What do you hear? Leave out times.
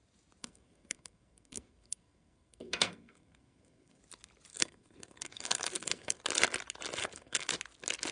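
Hands working glossy slime: it is squeezed, stretched and pulled apart, giving short sticky squelches and longer runs of crackling and tearing.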